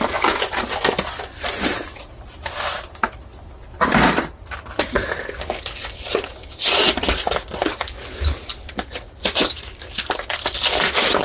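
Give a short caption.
Plastic and foil card packaging crinkling and tearing in short bursts, with cards clicking against each other in between.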